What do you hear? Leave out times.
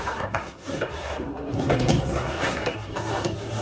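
Power liftgate strut's wiring harness being fed through a hole in the rear hatch: the plastic connector and wires rub and scrape irregularly against the opening, with a few light knocks.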